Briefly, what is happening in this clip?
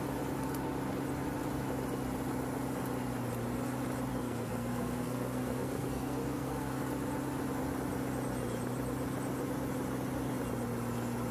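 A CAT D7R bulldozer's diesel engine running steadily at working speed.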